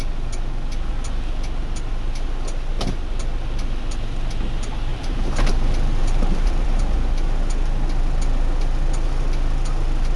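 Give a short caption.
Inside a Honda Odyssey RA6 driving slowly through floodwater: a steady low rumble of engine and road, with many light ticks of raindrops on the windshield.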